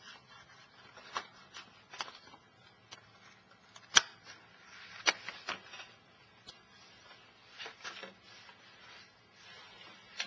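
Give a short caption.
Paper rustling and a plastic clip-on pen receiver being handled and clipped onto the sheet's edge, with a run of small clicks and taps.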